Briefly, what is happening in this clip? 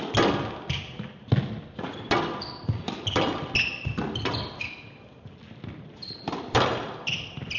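Squash rally on a glass-walled court.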